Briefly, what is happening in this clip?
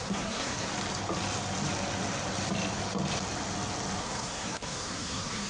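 Keema (minced meat) sizzling faintly in a steel pot as it is cooked dry.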